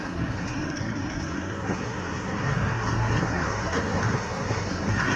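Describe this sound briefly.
A boat engine idling steadily under a rush of wind and water noise.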